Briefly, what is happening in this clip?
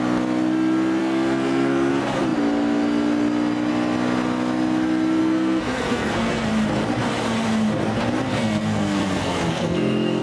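Alfa Romeo racing car's engine at racing speed.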